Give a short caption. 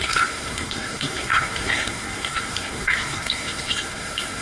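Coffee poured from an insulated carafe into a small cup, heard as faint scattered drips and small splashes.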